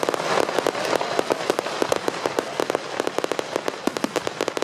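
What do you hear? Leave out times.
Aerial fireworks display.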